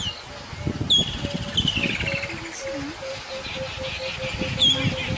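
Bird calls: a sharp downward-slurred whistle, then a rapid run of notes falling in pitch, heard twice, about a second in and again near the end. Irregular low knocks and rustling and a faint steady hum lie underneath.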